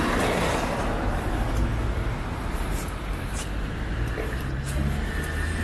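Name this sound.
car traffic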